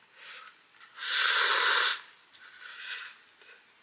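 A person slurping instant cup ramen. One loud slurp comes about a second in, with softer slurps before and after it.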